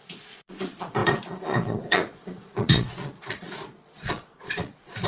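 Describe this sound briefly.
Brass tub drain fitting rubbing and scraping against the tub's drain opening as it is worked into place by hand.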